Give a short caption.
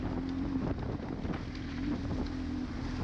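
BMW R 1150 GS Adventure's flat-twin boxer engine running steadily at riding speed, its pitch wavering slightly with the throttle, heard from the bike itself. Wind buffets the microphone, and there are frequent small knocks and rattles from riding over rough dirt.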